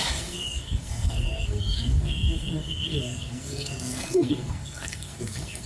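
A small bird repeating short, arching chirps for a few seconds, faint over a low rumble.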